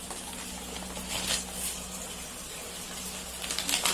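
Clear plastic packaging bag crinkling and rustling as it is handled, in irregular flurries with the loudest near the end, over a faint steady low hum.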